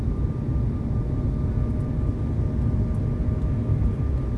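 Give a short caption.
Steady cabin roar of an airliner's jet engines and rushing air during its descent on final approach, flaps extended, with a thin steady whine over the rumble, heard from inside the passenger cabin.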